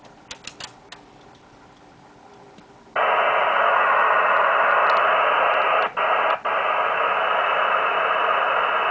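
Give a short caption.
Yaesu FT-1000MP Mark-V transceiver's speaker giving a loud rush of shortwave receiver hiss.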